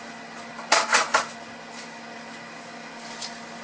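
Three quick knocks of kitchen cookware being handled, close together about a second in, over the steady hum of an open, preheated oven.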